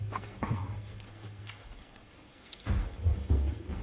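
Footsteps and low thumps of people stepping up onto a platform, loudest about three seconds in, over a steady low hum.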